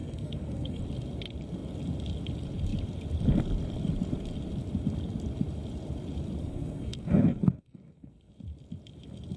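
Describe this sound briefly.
River current heard through an underwater camera.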